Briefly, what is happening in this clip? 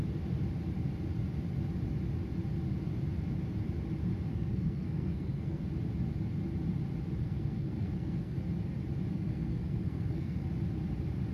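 Steady low rumble of a Boeing 777 in flight, heard inside the passenger cabin: jet engine noise and rushing air, with a faint steady hum above it.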